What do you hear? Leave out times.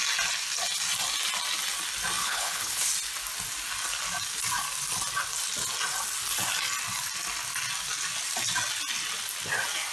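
Sliced onions sizzling in a frying pan as a wooden spoon stirs them.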